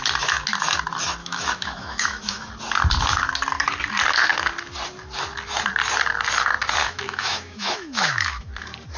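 Aerosol spray-paint can being shaken, its mixing ball rattling in an even rhythm of about four strokes a second.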